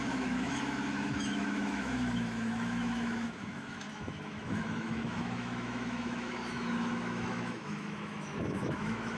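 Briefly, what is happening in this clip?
JCB 3DX backhoe loader's diesel engine running under load as the front bucket pushes loose soil.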